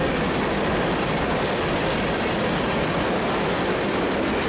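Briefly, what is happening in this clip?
Freight train's tank cars and covered hoppers rolling past at speed: steady, loud noise of steel wheels running on the rails.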